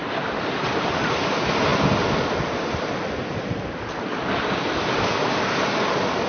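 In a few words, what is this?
ocean surf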